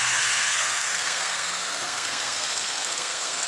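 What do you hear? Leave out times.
Bachmann HO-scale model train running at full speed around its track: a steady, high hissing whir of small wheels and electric motor on the rails.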